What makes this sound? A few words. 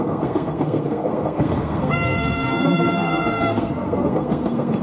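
train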